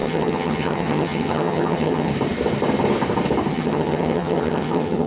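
Hookah water base bubbling in rapid gurgles as smoke is drawn through the hose, with no diffuser fitted in the Mya Bambino's vase. The bubbling stops about five seconds in as the draw ends.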